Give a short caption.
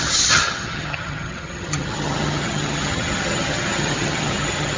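Fiber laser cutting head cutting stainless steel sheet.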